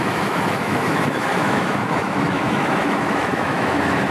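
Steady rushing noise of a vehicle driving along a wet road, with wind buffeting the microphone.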